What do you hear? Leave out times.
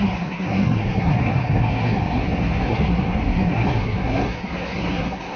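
Passenger train running along the track, heard from inside the coach at an open window: a continuous rumble of wheels on rails that swells and eases.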